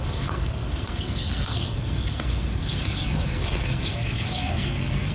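Small birds chirping in quick, high, scattered calls, with a few short lower whistled notes near the end, over a faint steady low rumble.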